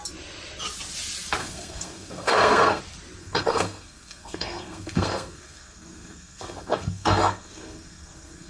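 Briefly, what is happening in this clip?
Intermittent kitchen clatter.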